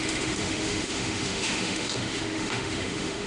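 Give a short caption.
Drum coffee roaster running with a steady machine hum and scattered clicks.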